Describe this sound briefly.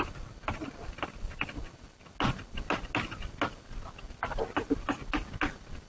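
Chalk tapping and clicking on a blackboard as an equation is written out stroke by stroke.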